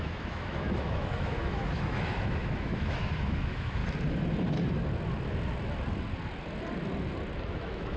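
Wind noise on the microphone of a bicycle-mounted GoPro while riding, steady throughout with a louder swell about four and a half seconds in.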